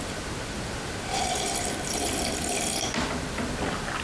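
A faint sip of hot coffee from a mug, a soft slurp lasting about two seconds that stops abruptly about three seconds in.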